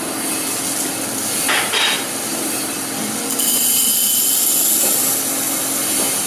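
Two sharp clinks about two seconds in, then steel shot pouring from a plastic jug into a porcelain dish: a steady hissing patter of small metal pellets that swells for a couple of seconds and then eases off.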